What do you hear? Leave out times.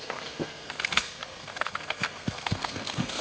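Footsteps running over grass, with the thuds and knocks of a handheld camera carried on the run.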